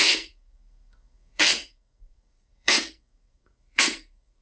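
Four beatboxed inward K snares, each a short, sharp sucked-in hiss, about a second and a quarter apart. Each is cut off at once by closing the lips, so only the first snap sounds and the trailing inhaled air is stopped. This is the cutting-off-the-excess-air step toward a rimshot snare.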